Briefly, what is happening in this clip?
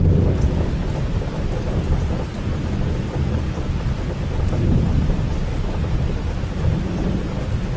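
Steady rain with thunder rumbling low several times, swelling and fading.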